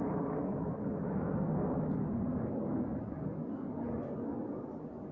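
Military jet passing overhead: loud, rushing jet noise that fades away from about two and a half seconds in.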